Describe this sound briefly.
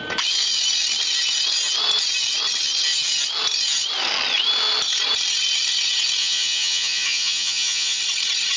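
Angle grinder cutting into a metal wheel rim, throwing sparks: a loud, high-pitched grinding screech over a wavering whine.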